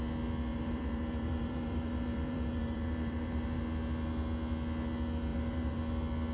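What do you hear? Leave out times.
Airbus A319 jet engines running steadily, heard from inside the cabin: a heavy low rumble with several steady tones that do not change.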